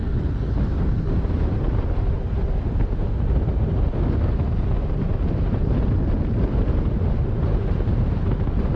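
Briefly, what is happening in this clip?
Royal Enfield Interceptor 650's parallel-twin engine running at a steady pace under way, with wind noise on the microphone.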